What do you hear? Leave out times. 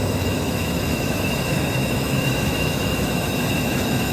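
Rotary two-post hydraulic vehicle lift lowering a pickup truck.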